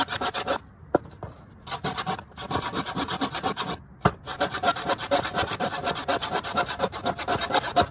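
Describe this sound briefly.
Handsaw cutting a wooden board with quick, steady back-and-forth strokes.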